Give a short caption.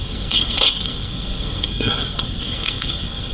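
Rotten goose eggs being broken open, with about a dozen sharp pops and cracks at uneven intervals.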